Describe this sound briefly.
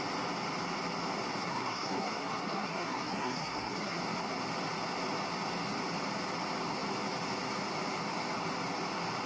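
Gas torch flame running with a constant, even rushing hiss as it heats a seized Briggs & Stratton engine's cylinder block, with penetrating oil burning off in the cylinder bore.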